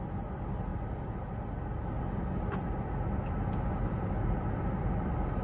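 A quiet, steady low rumble of a car cabin, growing slightly louder over the seconds, during a long, quiet draw on a disposable vape. There is a single light click about two and a half seconds in.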